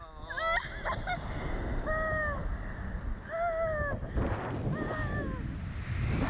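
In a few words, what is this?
screaming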